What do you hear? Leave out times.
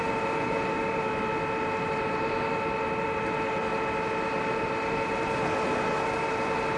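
DJI FPV drone's motors and propellers whining at a steady pitch in flight, over a rushing hiss of air.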